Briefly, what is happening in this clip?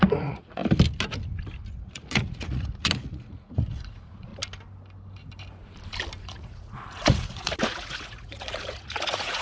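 Knocks and clatter of gear and hands against a fishing kayak.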